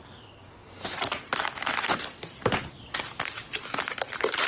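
A paper mailing envelope crinkling and tearing in the hands as it is pulled open, in irregular crackles starting about a second in.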